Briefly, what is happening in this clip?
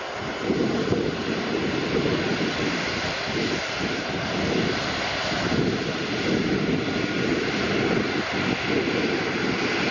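Airbus A330 airliner's twin jet engines running as it rolls along the runway on the ground: a steady whine and rush of engine noise over a low rumble that swells and fades.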